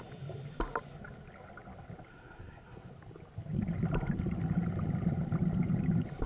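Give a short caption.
Scuba diver breathing through a regulator, heard underwater.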